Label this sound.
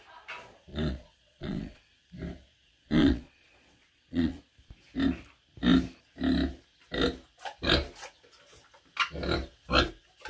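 pig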